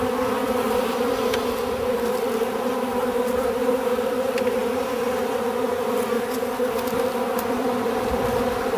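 Steady buzzing hum of many honeybees flying around.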